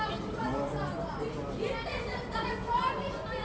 Pernerova ulice, cleaning
city cleaners and sudden quarell of roma citisens.